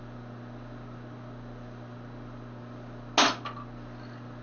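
A small green capacitor, overloaded with too much voltage, bursts with a single sharp bang about three and a half seconds in, over a steady low hum.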